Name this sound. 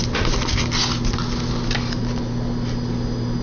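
paper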